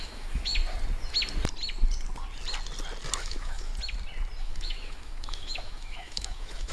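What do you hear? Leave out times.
Small birds chirping repeatedly.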